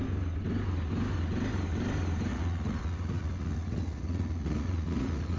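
Honda Big Red 300 quad's single-cylinder four-stroke engine idling steadily, running without choke, "purring like a kitten", with no gear clacking from the kickstart.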